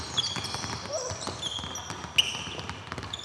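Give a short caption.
Several basketballs being dribbled on a gym floor, an irregular patter of bounces, with frequent short, high-pitched sneaker squeaks as players stop and change direction.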